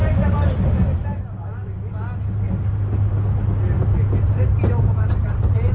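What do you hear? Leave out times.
Steady low rumble of a cog-railway carriage underway, with passengers' voices chattering over it.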